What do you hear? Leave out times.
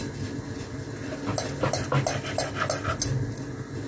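Kitchen knife cutting a sheet of dough into strips on a wooden chopping board: soft taps and clicks of the blade on the board, in three short runs of a few taps each.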